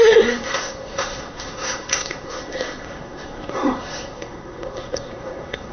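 Toddlers eating: a child's giggle trailing off and falling in pitch at the start, then soft clicks and smacks of chewing. A short voice sound falling in pitch comes about four seconds in.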